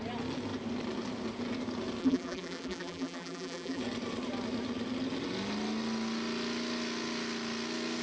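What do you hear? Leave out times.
Two-wheel-drive Chevy pulling truck's engine run hard under load down the track.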